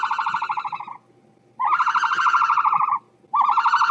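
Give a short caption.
Animal calls in two runs.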